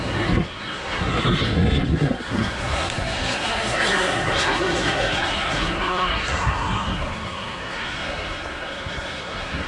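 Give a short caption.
NGH 9cc single-cylinder two-stroke gasoline engine of a radio-controlled model airplane in flight, its propeller buzz slowly rising and falling in pitch.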